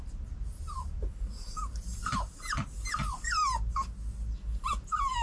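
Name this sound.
animal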